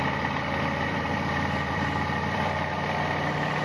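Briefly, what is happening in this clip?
Inboard engine of a 1957 Century Thoroughbred wooden runabout running under way.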